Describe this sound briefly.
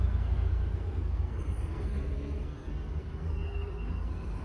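Street traffic in a jam.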